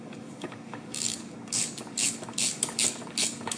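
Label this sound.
ratchet wrench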